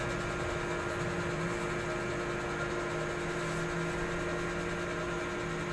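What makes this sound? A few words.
hum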